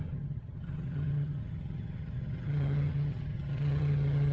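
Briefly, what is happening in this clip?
Polaris RZR XP Turbo side-by-side's turbocharged twin-cylinder engine revving up and down in repeated surges under load as it climbs a rock ledge.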